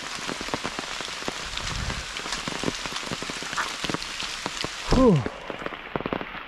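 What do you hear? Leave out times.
Steady rain falling.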